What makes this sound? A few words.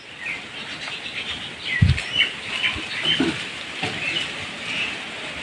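bird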